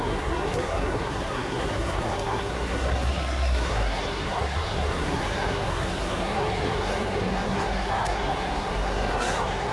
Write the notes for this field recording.
people walking out of the station, omnipresent announcements, trains swishing above